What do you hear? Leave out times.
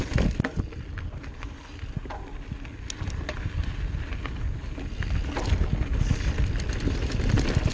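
Mountain bike rolling down a dirt singletrack: a steady rumble of tyres on the trail, with frequent knocks and rattles from the bike over bumps, and wind buffeting the microphone.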